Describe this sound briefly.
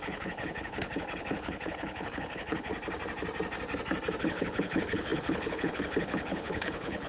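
Tiny Power two-cylinder compound vertical steam engine running smoothly on boiler steam. Its exhaust puffs in a fast, even beat of hissing chuffs.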